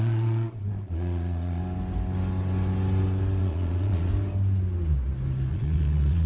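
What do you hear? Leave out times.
Honda H23 2.3-litre four-cylinder engine in a CB7 Accord, heard from inside the cabin, pulling through the gears: the revs climb and drop at each shift several times.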